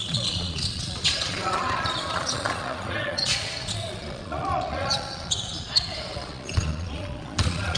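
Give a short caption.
Basketball game sounds in a gym: the ball bouncing on the hardwood and players' and spectators' voices echoing in the hall.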